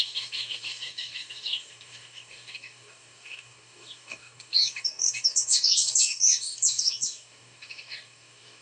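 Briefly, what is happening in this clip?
Birds singing.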